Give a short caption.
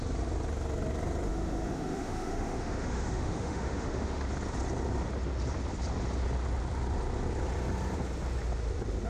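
Go-kart motor running at speed, heard from on board the kart.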